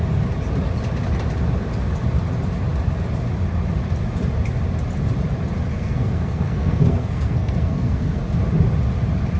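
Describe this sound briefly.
Steady low rumble of a TEMU2000 Puyuma tilting electric multiple unit running at speed, heard inside the passenger cabin.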